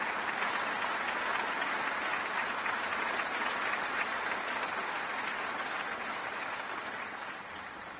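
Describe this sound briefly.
Opera audience applauding steadily.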